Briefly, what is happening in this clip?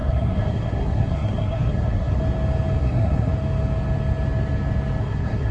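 Helicopter in flight, heard from inside the cabin: a steady, loud low rumble of engine and rotor with a steady high-pitched whine over it.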